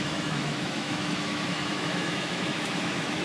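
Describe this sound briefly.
Steady flight-deck hum inside a Boeing 747-400 taxiing after landing.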